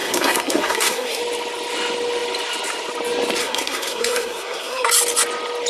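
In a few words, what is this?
rake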